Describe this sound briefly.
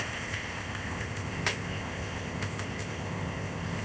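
Electric arc welding on a steel frame: a steady crackling hiss from the arc with scattered sharp pops and spatter, over a steady low hum.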